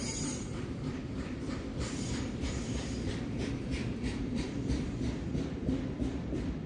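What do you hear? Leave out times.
Freight train of covered goods wagons rolling past: a steady rumble of steel wheels on rail.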